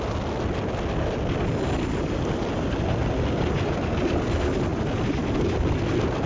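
Wind blowing across the microphone: a steady noisy rush, heaviest in the low end.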